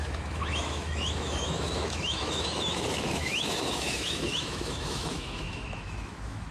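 Losi Lasernut RC car's brushless electric motor whining, rising in pitch again and again with short bursts of throttle. Near the middle it holds a higher pitch for a couple of seconds, then it sinks and fades.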